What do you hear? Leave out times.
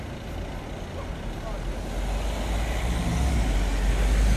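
Street traffic: cars running past with a steady low rumble.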